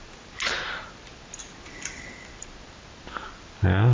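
A computer mouse button clicking once, sharply, about half a second in, then a few faint ticks from the mouse while the 3D model is dragged around; otherwise near silence.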